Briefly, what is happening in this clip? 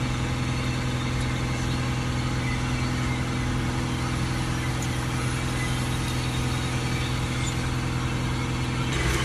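Audi 3.0 TDI V6 diesel engine running steadily, held at about 2,500 rpm to push exhaust flow through a freshly cleaned diesel particulate filter while its differential pressure is read.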